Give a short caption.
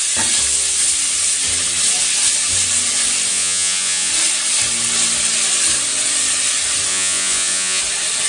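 Chopped onion sizzling as it fries in a pot, stirred and scraped with a silicone spatula.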